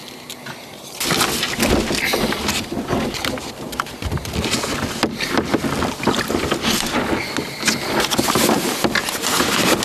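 A person climbing into a kayak: from about one and a half seconds in, a run of knocks, bumps and rustling scrapes as feet and body shift against the hull.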